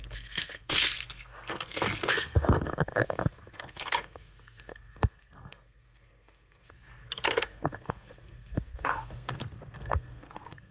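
Hands handling plastic toys: irregular clicks, knocks and rustling, with a pause of about a second and a half in the middle.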